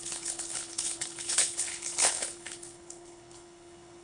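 Basketball trading cards and their pack being handled: a run of sharp clicks and rustling, busiest between about a half and two and a half seconds in, over a steady hum.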